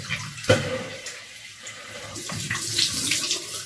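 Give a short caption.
Tap water running into a bathroom sink with irregular splashing as someone rinses their face by hand.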